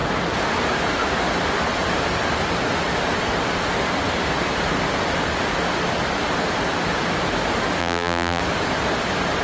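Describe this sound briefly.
Steady rain falling, a dense, even hiss that does not let up.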